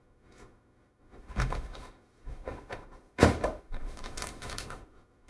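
A foil Leaf trading-card pack crinkling in the hands as it is taken from its box and handled, in short rustles, the loudest a little past halfway.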